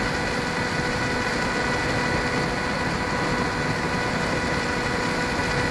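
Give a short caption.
The model plane's 1600kv electric motor and propeller run at a steady cruise throttle, a constant even whine. Wind rushes over the onboard camera's microphone throughout.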